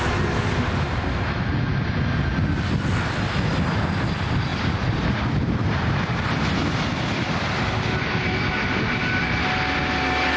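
Boeing 767 jetliner landing: steady jet-engine noise through the approach and touchdown, with faint thin whining tones in it.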